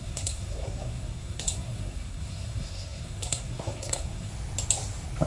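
A computer mouse's button clicking faintly, about eight clicks spread unevenly, some in quick pairs, over a quiet steady hum.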